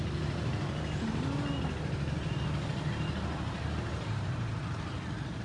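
A truck's engine idling with a steady, low drone.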